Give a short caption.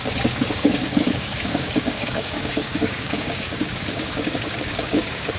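Heavy rain falling steadily on the grass, pavement and garden, a constant hiss with pattering drops.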